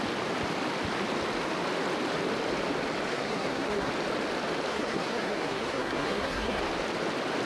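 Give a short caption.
Rain-swollen creek running fast over rocks.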